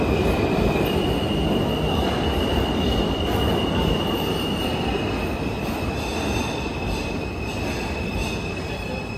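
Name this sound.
subway train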